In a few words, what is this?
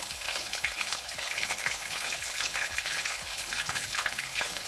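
frying food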